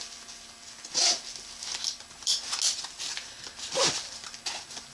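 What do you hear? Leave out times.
Backpack fabric rustling in short bursts as its top is rolled down tight and cinched shut.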